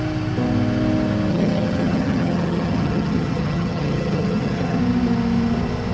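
Can-Am Spyder RSS's V-twin engine running steadily under way, its pitch shifting a few times, with wind and road noise.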